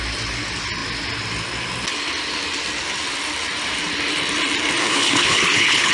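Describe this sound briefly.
Battery-powered toy trains running on plastic Plarail-type track: a steady whirr of small motors with wheels rattling over the rails.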